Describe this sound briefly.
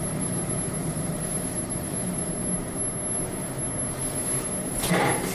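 Kone MonoSpace machine-room-less elevator car travelling upward, a steady low hum of the ride.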